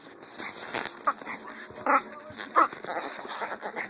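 Dog vocalising during rough play: three or so short, high cries that bend in pitch, with rustling of movement on the bedding.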